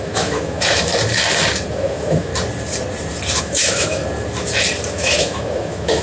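Dry garlic skins crackling and rustling in the fingers as garlic cloves are peeled by hand. The sound comes in short, faint bursts, the sharpest crackle about three and a half seconds in.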